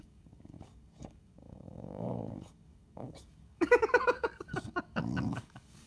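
Chow Chow growling over a raw beef bone as a hand reaches in: a low rumbling growl about two seconds in, then louder, higher snarling growls around four seconds and again near five and a half seconds. Faint clicks of chewing on the bone come between them.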